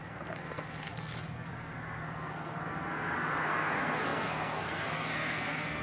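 A vehicle passing on the road: its tyre and engine noise swells to a peak about three and a half seconds in and then eases off. A steady low hum runs underneath.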